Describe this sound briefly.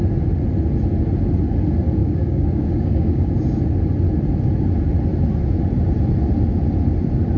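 Steady cabin noise of an Airbus A321 with IAE V2500 engines on final approach, flaps extended: a constant low rumble of engines and airflow.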